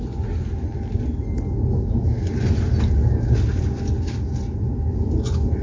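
Passenger train running, heard from inside the carriage: a steady low rumble with a few light clicks over it.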